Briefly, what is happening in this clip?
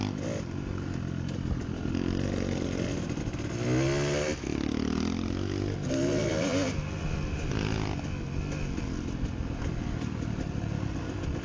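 Kawasaki KDX two-stroke dirt bike engine under way on a trail, revving up and easing off several times as the throttle is worked, with clatter from the bike running over bumps.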